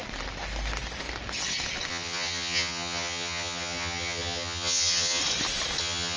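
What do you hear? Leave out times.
Dough balls of wheat-flour (atta) manchurian deep-frying in hot oil in a kadhai.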